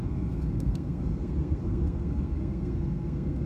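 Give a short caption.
Steady low rumble of a Boeing 737-800 heard from inside the passenger cabin.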